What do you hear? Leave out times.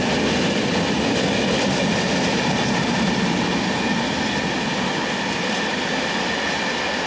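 Aggregate hopper wagons of a freight train rolling past close by.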